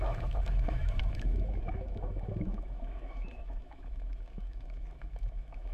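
Underwater sound picked up by a camera held below the surface on a reef: water gurgling and sloshing over a low rumble, with scattered sharp clicks.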